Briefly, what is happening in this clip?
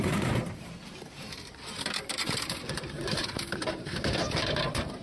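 Drinks vending machine: a short beep as the selection button is pressed.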